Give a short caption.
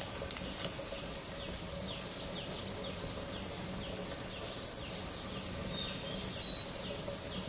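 Steady, high-pitched chorus of insects that keeps on without a break, with a few faint sharp clicks now and then.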